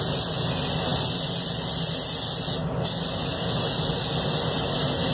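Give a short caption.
Anest Iwata Classic Plus spray gun hissing steadily as compressed air atomises paint, over a steady low hum.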